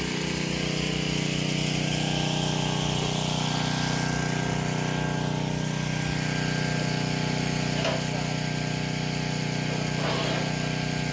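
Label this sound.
engine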